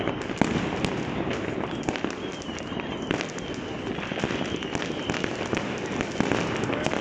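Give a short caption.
Fireworks going off: a dense, continuous rattle of bangs and crackles.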